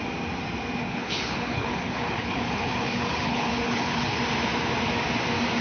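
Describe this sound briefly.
JR West 700 series Rail Star shinkansen pulling slowly into the station on its arrival: a steady rumble of wheels and running gear that grows gradually louder as the train comes alongside.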